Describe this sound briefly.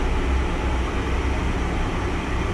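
Steady cabin noise of an aircraft in flight.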